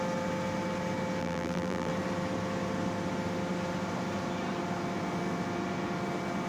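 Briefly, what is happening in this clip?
Hydraulic forging press running.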